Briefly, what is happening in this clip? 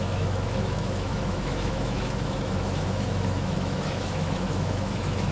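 Breaded striped bass frying in hot oil in a disco (plow-disc wok): a steady sizzle with scattered small crackles and pops, over the low steady roar of the gas burner.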